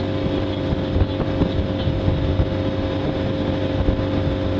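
Tow boat's engine running steadily at towing speed, a constant hum, over the rushing water of its wake, with a few brief knocks.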